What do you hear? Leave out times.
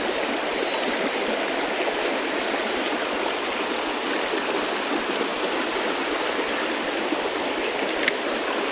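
Small, shallow mountain creek running over a rocky bed: a steady rush of flowing water, with a couple of faint clicks.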